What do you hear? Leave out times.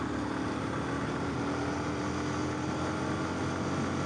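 Yamaha motorcycle engine running at highway speed, with wind rushing over the bike.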